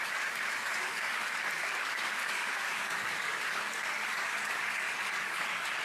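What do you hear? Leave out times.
Audience applauding: dense, steady clapping in a hall.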